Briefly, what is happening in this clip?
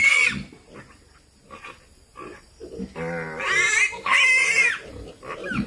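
Piglet squealing loudly in a series of long, high-pitched screams with short breaks between them: distress cries while it is held down and castrated.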